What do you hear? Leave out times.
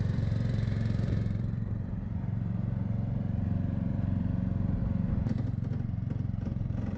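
Ride-on lawn mower's engine running with the blades engaged, very noisy. One cutting blade is barely touching the cutting deck, and the deck rings like a sound box.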